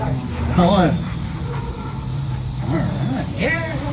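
Steady chorus of insects trilling high-pitched without a break, with a few brief snatches of men's voices between.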